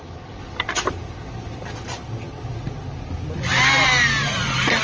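Handheld electric drill running from about three and a half seconds in, boring into a wooden slat, its whine falling in pitch as it bites. A couple of light knocks about a second in.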